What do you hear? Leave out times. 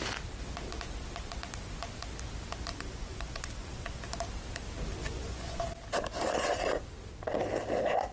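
Fingernails tapping and scratching on cosmetic jar lids and labels, making many small, sharp clicks.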